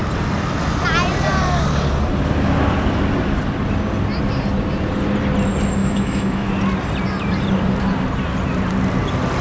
Erchong Floodway, New Taipei City - Park entrance
kids, basketball, Traffic Noise, dog, Aircraft flying through, Rode NT4+Zoom H4n